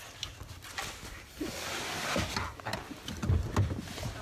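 Phone microphone handling noise: rustling and scraping as the phone rubs against hair and clothing, with small clicks and two low thumps close together about three and a half seconds in.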